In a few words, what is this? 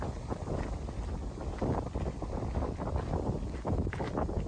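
wind noise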